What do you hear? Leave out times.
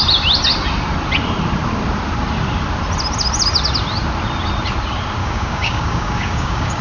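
Yellow warbler singing.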